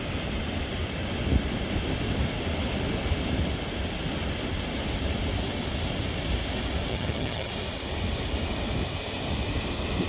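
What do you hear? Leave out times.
Steady rushing of a large waterfall, with wind gusting on the microphone.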